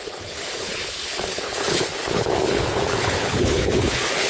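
Skis sliding and scraping over snow, with wind rushing on the microphone; the rushing grows louder about two seconds in.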